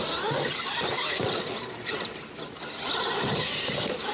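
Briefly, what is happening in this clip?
Radio-controlled monster trucks racing on dirt: high motor whine rising and falling in pitch as they accelerate, tyres scrabbling, with several sharp thumps and knocks as they hit ramps and land off jumps.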